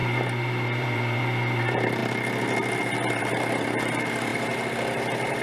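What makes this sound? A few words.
milling machine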